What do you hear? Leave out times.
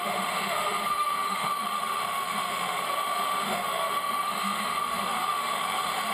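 Brushless motors and propellers of a multirotor drone, heard up close from its onboard camera: a loud, steady whine whose pitch wavers slightly up and down as the motor speeds are adjusted in a hover.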